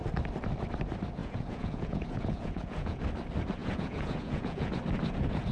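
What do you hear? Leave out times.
Spinning fishing reel being wound in fast, giving a rapid, uneven run of clicks and rattles over a low wind rumble on the microphone.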